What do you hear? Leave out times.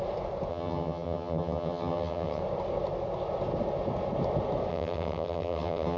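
Diesel-hauled ore train running.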